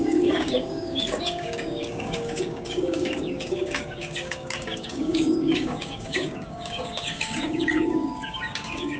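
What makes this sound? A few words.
pigeon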